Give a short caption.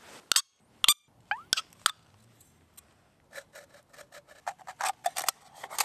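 Knife blade cutting and scraping a thin aluminium drink can.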